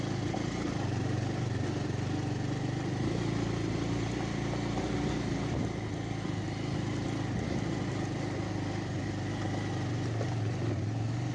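Motorcycle engine running steadily as the bike rides over a rough stony track, with a few small knocks from the bumpy ride.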